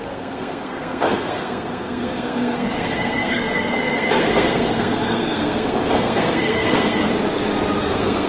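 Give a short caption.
Six-car Washington Metro train running into the station: wheels rumbling on the rails.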